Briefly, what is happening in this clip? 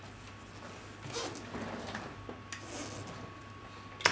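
Light clicks and knocks of reels and controls being handled on a flatbed film editing table.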